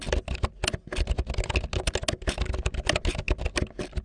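Fast typing on a Bluetooth membrane keyboard: a dense, rapid run of key presses with a brief pause just before a second in.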